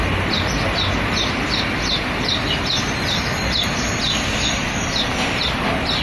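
A small bird calling a steady run of short, falling chirps, a little more than two a second, over steady background noise.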